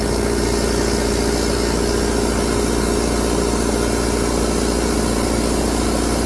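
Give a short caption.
John Deere 4039T four-cylinder turbo diesel driving a Kohler 50 kW generator, running steadily at governed speed with the generator's frequency meter near 60 Hz.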